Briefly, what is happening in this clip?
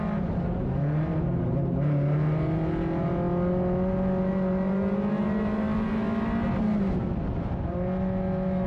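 Mini stock race car's four-cylinder engine heard from inside the cockpit, running hard at high revs.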